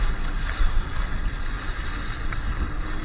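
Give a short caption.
Water rushing and hissing along the hull of a Laser 2 sailing dinghy under way in strong wind, with wind rumbling on the microphone and a few faint ticks.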